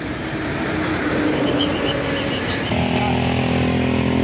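Motorcycle engine running as it rides along, with wind and road noise that grow louder. About three seconds in the sound switches abruptly to a steady, even engine note.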